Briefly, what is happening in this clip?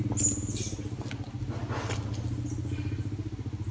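A small engine running steadily with a fast, even pulse, with a few faint clicks and rustles over it.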